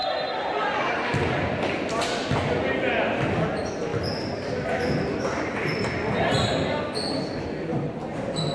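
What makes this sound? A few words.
scoreboard buzzer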